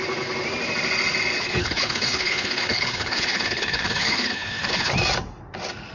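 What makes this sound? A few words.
drill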